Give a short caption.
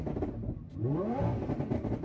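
Lamborghini Huracán's V10 engine revved hard again and again while standing still, each blip of the throttle rising sharply and falling back.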